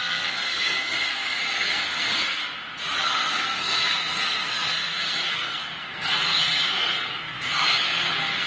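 Angle grinder grinding steel, a loud hissing grind broken by brief dips every few seconds as the disc comes off the metal and goes back on.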